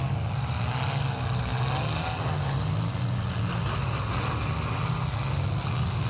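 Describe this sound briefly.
Several demolition-derby compact cars' engines running and revving together, loud and continuous, their pitch rising and falling as the drivers rev.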